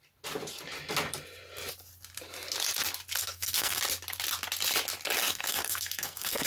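Foil wrapper of a Pokémon Sword and Shield booster pack being torn open and crinkled by hand: irregular crackles that start faintly about half a second in and get busier and louder from about two and a half seconds in.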